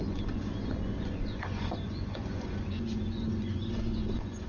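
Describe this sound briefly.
Corrugated plastic drain tile being handled on dirt: scattered knocks and scrapes as it is dragged and laid in place.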